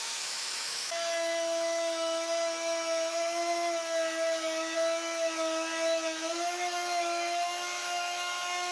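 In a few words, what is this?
router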